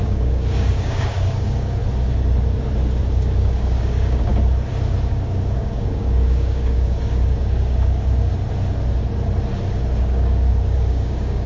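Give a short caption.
Fishing boat's inboard diesel engine running steadily under way, a low drone heard from inside the wheelhouse.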